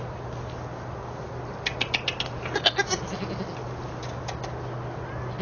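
A goat bleating: one short, rapidly wavering bleat about one and a half seconds in, over a steady low hum.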